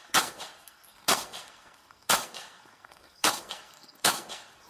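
Five handgun shots fired at an uneven pace, roughly a second apart, each a sharp report with a short echoing tail.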